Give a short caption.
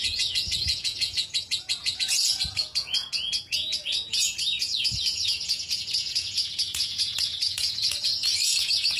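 Lovebird singing its long, unbroken 'ngekek' chatter: a fast, high-pitched run of short squeaky notes that goes on without a pause.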